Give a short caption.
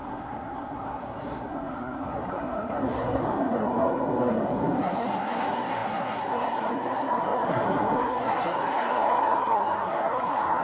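Union Pacific freight train approaching behind its diesel locomotive.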